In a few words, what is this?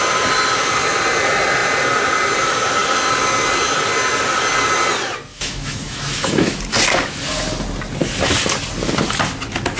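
vacuum cleaner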